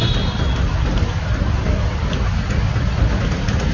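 Uneven low rumble of wind buffeting the microphone on a moving bicycle.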